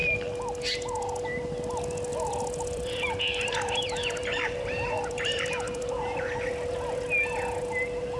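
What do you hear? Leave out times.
Bush ambience of birds calling.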